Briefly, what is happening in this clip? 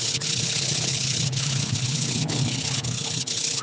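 Fine sandpaper rubbed by hand back and forth across the black stone inlay set in a stainless steel ring, smoothing the stone.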